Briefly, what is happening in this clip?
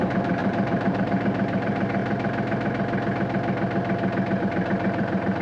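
Compact loader tractor's diesel engine idling steadily with a fast, even clatter.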